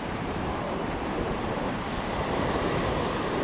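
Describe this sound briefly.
Sea surf breaking and washing against rocks, with strong wind buffeting the microphone.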